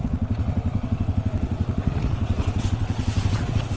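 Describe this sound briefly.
Dirt bike engine running at low speed on a rough trail.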